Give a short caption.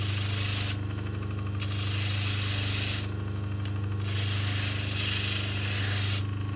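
Baldor bench motor running with a steady hum while a pistol frame is pressed against sandpaper on its spindle, giving four rasping passes with short gaps between as deep rust is sanded off a curved surface.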